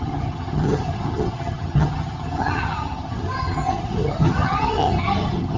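Children's voices in a large gymnastics hall, with a few deep thuds of children bouncing and landing on a trampoline tumble track.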